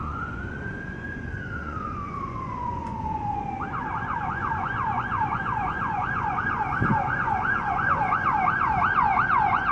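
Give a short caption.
Emergency vehicle siren growing steadily louder as it approaches over street noise.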